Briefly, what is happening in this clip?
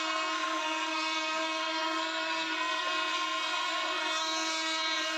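Kerala temple chenda melam ensemble playing loudly: wind instruments (kuzhal and kombu) hold steady horn-like tones over a continuous wash of cymbals.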